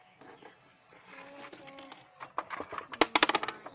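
Plastic toy dollhouse pieces clicking and knocking as they are handled, with a quick cluster of sharp clicks about three seconds in.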